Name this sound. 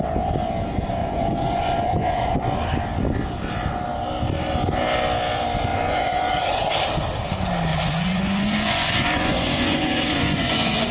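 rally car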